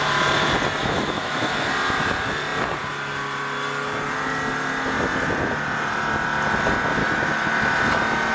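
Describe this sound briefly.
Detroit Diesel four-cylinder diesel engine of a Bantam C451 excavator running steadily, its tone shifting now and then as the hydraulics work the boom and magnet.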